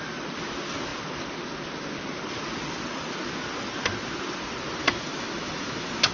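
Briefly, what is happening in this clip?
Machete chopping into a green wooden pole.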